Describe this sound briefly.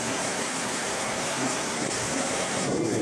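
Steady rain hissing through a thunderstorm.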